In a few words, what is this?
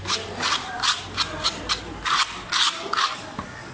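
chopping block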